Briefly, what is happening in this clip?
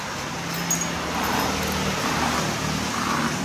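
A road vehicle's engine passing by.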